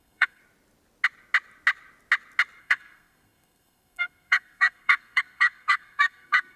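Turkey yelping: a broken run of about seven sharp yelps, then after a short pause a steady run of about a dozen at roughly three a second.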